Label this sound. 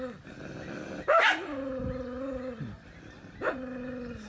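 dog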